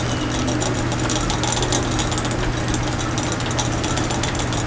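Squirrel drinking from a hanging water bottle's metal spout, a rapid, irregular run of faint clicks as it laps at the tip.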